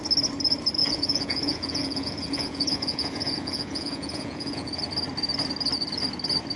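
Kubota tracked crawler carrier's engine running steadily under load as the machine crawls off a barge and up a riverbank, with a steady high-pitched whine over the engine.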